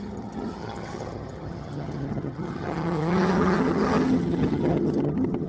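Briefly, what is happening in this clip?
Rally car engine at high revs on a gravel stage.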